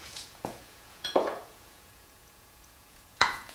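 Metal tools clanking on a transmission's drain plug and case while the plug is undone with a wrench: a light click about half a second in, a louder metallic clatter a little later, and a sharp clank with a brief metallic ring near the end.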